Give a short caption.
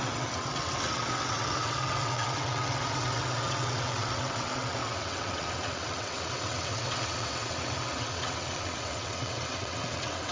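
A New Holland combine harvester runs steadily as it works through cut rice stalks, a constant engine drone.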